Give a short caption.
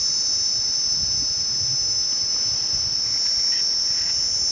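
Steady, unbroken high-pitched drone of an insect chorus.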